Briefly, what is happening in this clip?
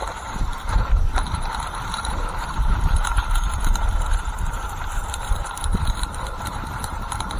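Zebco reel being cranked steadily, winding in line on a hooked bass, with wind rumbling on the microphone.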